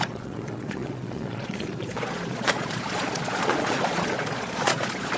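Water splashing and sloshing close to a boat's side as a swimmer strokes through the sea, with a boat's steady low engine hum underneath.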